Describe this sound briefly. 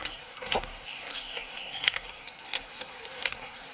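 A metal tool jabbed again and again into the flesh inside a hollowed watermelon, mashing it into juice.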